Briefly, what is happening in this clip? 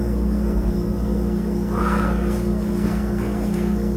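Steady low hum of room tone.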